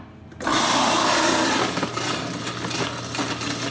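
Commercial food processor with a grating disc running, shredding raw potatoes pushed down its feed chute. It starts about half a second in as a steady motor hum under the noise of the grating, loudest over the first second or so.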